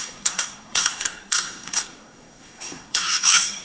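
Spoon knocking and scraping ghee into a nonstick frying pan: a run of sharp clicks and taps, with a louder scrape about three seconds in.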